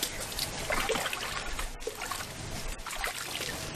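Water trickling and sloshing in a cooler of water as bass are handled by hand, with irregular small splashes and drips.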